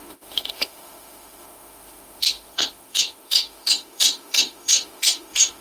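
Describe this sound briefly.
A hammer striking a metal rod to drive it into the ground.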